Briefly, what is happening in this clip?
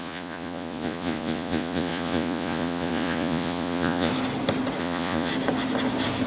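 Pen stylus writing on a tablet screen: a run of small quick taps and scratches as words are written out, over a steady low hum.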